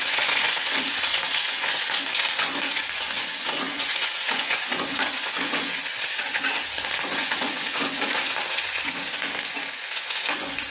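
Black nightshade leaves sizzling in hot ghee in a kadai as a metal spoon stirs them, with repeated scrapes and clicks of the spoon against the pan. The leaves are being sautéed until they wilt and are no longer raw.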